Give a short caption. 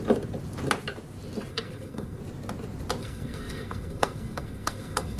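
Crosshead screwdriver backing a small screw out of a plastic belt guard on a lawn mower deck.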